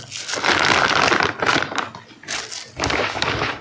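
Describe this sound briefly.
Plastic courier mailer bag crinkling and rustling as it is handled and cut open with scissors, with irregular snips and tearing.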